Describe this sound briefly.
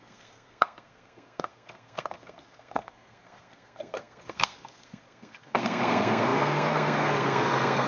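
Kitchen work sounds.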